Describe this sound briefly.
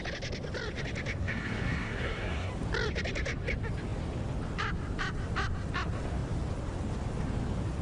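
Cinereous (Eurasian black) vultures giving a run of short, harsh calls over a steady wind, defending their territory and food.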